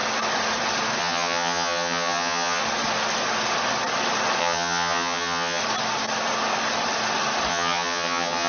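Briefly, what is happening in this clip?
Mira Advance ATL thermostatic electric shower running on full cold, water spraying steadily from the shower head into the cubicle, with a faint steady hum underneath. This is its post-installation commissioning run.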